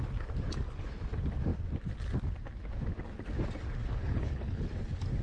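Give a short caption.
Wind buffeting the microphone.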